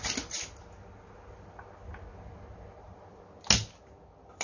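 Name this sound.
desoldering pump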